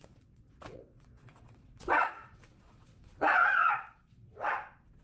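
Pet dog barking three times, the middle bark the longest, in reaction to a garbage truck outside.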